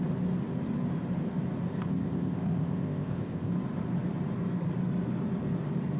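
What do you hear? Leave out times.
Steady low hum, with a few faint clicks.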